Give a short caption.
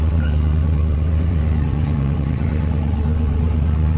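A swapped-in 6.2L V8 in a 2024 GMC Sierra, running steadily and loudly through stock manifolds and cats with the muffler cut off.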